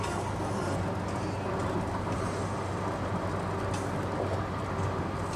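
Steady road noise inside a car cruising on a highway: tyre noise on the road surface over a constant low engine drone.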